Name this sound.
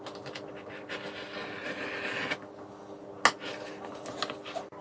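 craft knife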